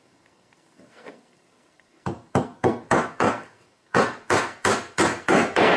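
Hammer driving a small nail into the wooden panel of a birdhouse kit: a run of five quick taps, a short pause, then six more, about three a second.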